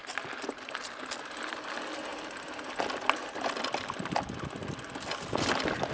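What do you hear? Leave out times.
Mountain bike rolling along a dirt singletrack: tyres running over dirt, with the bike rattling in many sharp clicks and knocks.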